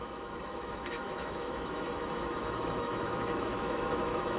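Workshop machinery running with a steady hum, with a short metallic click at the start and another about a second in.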